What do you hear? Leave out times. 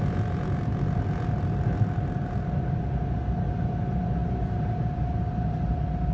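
TTC Bombardier T1 subway train running through a tunnel and slowing into a station.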